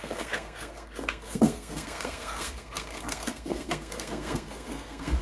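A cardboard box being opened by hand and its contents slid out: cardboard rubbing and scraping, with a few soft knocks, the sharpest about one and a half seconds in.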